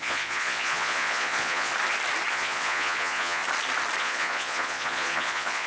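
Audience applauding: steady, dense clapping that keeps up unbroken.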